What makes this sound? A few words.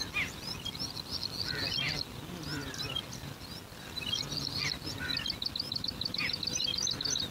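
bird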